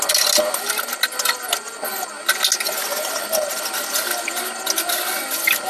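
Scattered light clinks and knocks of household items being handled, the sharpest a quick pair about two and a half seconds in, over faint running water.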